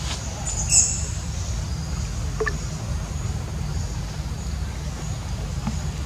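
Outdoor background: a steady low rumble with a faint high insect buzz, broken by a sharp click a little under a second in and a brief squeak about halfway through.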